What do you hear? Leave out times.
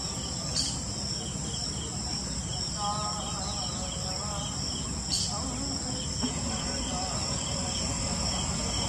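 Steady high-pitched insect chorus: a continuous trill with a faster pulsing layer beneath it, over a low background rumble.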